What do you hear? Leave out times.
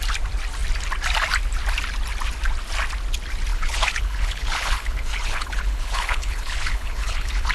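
Water trickling and bubbling, with many small, irregular drips and plops throughout, over a steady low hum.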